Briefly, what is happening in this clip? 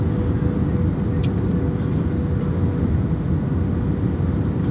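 Airliner cabin noise during descent for landing: the steady rumble of the jet engines and airflow, with a steady hum running through it.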